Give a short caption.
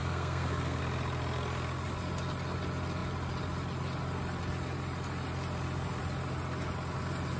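Ford 4610 tractor's three-cylinder diesel engine running steadily while driving a hay tedder.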